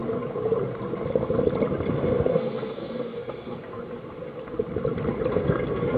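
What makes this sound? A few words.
scuba bubbles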